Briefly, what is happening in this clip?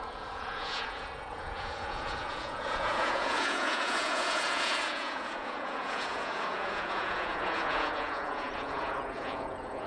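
Gas-turbine engine of a large radio-controlled model Su-30MK jet in flight: a continuous jet whine and rush that swells and fades.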